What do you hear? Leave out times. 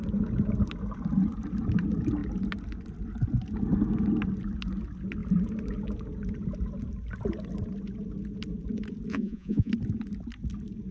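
Muffled underwater sound picked up by a submerged camera while snorkeling.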